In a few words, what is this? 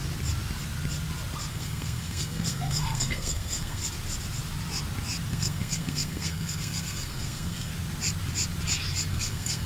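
pencil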